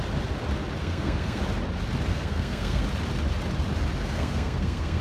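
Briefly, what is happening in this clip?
Very heavy rain beating on a car's roof and windshield, heard from inside the cabin, steady throughout with a low rumble underneath.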